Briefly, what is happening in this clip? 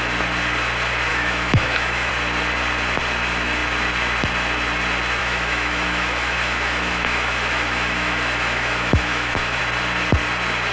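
Steady hum and hiss of an open air-to-ground radio channel, with a faint regular pulsing in the low hum. About a dozen sharp clicks fall at irregular intervals.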